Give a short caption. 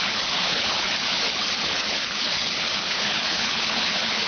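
Heavy rain falling steadily onto standing floodwater: a dense, even hiss.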